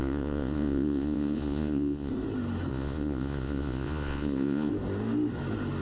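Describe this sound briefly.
Honda CRF four-stroke dirt bike engine ridden hard, its note climbing and dropping over and over as the throttle is opened and closed through the gears.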